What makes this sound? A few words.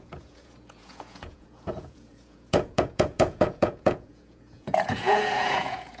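stick blender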